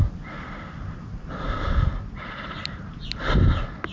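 A man breathing hard in and out after exertion, several rasping breaths about a second apart, with one louder, deeper burst of noise about three and a half seconds in.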